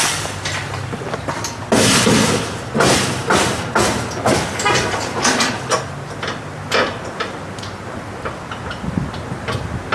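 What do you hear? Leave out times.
Steel hitch-mounted wheelchair carrier rack clanking and rattling as it is lifted and worked into a pickup's hitch receiver.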